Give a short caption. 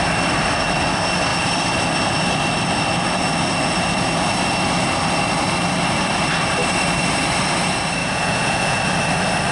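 Regional jet engines running at low power: a steady rushing roar with a constant high-pitched whine.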